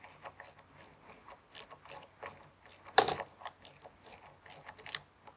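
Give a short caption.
Hand Torx screwdriver working screws out of a reciprocating saw's metal gear housing: rapid runs of small clicks.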